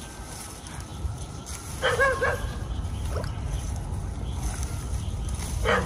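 A dog yapping in two quick bursts: three short yips about two seconds in, then four more about five and a half seconds in.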